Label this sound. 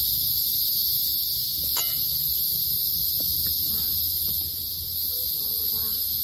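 insects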